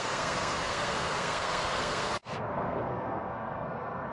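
Steady rushing noise, broken by a sudden drop-out about two and a half seconds in, where the recording cuts, then going on.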